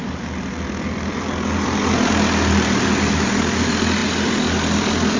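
A pack of racing karts running together, their small engines droning. The sound swells about one and a half seconds in as the field comes by close.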